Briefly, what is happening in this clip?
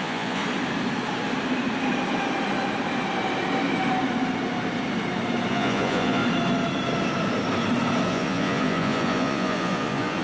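Electric-hauled intermodal freight train passing close by.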